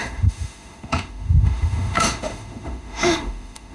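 Scattered light knocks and rustles from things being handled while rummaging through furniture, the loudest a sharp knock a little past two seconds in.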